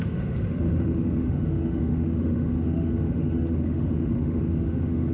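Steady low rumble of a vehicle in motion, with a steady low hum over it.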